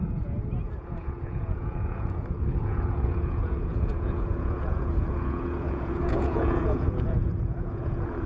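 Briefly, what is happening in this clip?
Pipistrel Virus light aircraft flying by.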